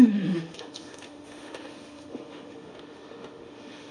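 A short hummed "mmm" right at the start, the loudest sound, rising then falling in pitch, followed by close-up crunching and chewing of a breaded spicy fried chicken tender, with small crackles and clicks through the rest.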